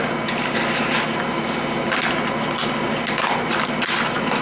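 Crinkling and rustling of a foil MRE retort pouch being handled and opened: several short, separate crinkles.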